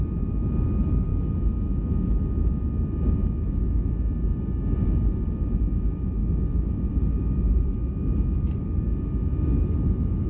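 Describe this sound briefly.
Cabin noise of a Boeing 737-500 climbing out after takeoff, heard from a seat over the wing: the steady low roar of its CFM56-3 engines and the rush of air.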